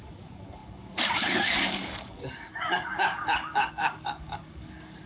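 A person chuckling in a quick run of short pitched bursts about halfway through, after a breathy rush of air about half a second in. Under it runs the steady low hum of a child's battery-powered ride-on quad.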